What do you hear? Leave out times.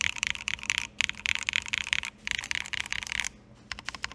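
Typing on a CannonKeys Vicious40 40% mechanical keyboard in a CNC aluminium case, with polyfill in the case and a painter's-tape force-break mod on its metal-on-metal mounts.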